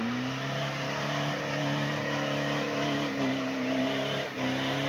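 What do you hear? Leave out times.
Off-road 4x4's engine revving hard under load while its tyres spin through deep mud.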